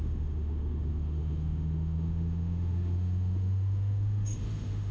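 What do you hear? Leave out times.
2004 Subaru Impreza WRX STI's turbocharged flat-four engine pulling steadily under load, its pitch climbing slowly.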